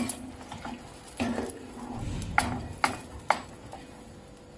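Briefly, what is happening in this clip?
A wooden spoon stirring pork hocks in braising liquid in a non-stick frying pan.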